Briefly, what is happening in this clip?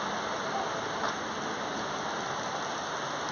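Steady rain falling on wet paving, an even hiss with a few louder drops ticking now and then.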